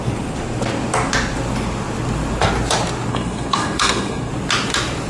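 Scattered sharp plastic clicks and taps, about a dozen over several seconds, from power-supply cable connectors being handled and seated inside an open desktop PC case while the power supply is swapped for a test.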